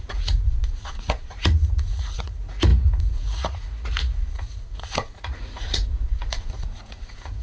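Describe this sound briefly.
Tarot cards being dealt and laid down on a cloth-covered table: a string of sharp card snaps and slides at uneven intervals.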